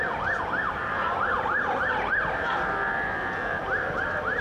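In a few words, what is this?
siren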